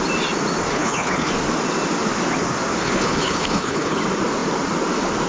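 Steady rush of a forest river flowing over a pool, with a few faint high chirps.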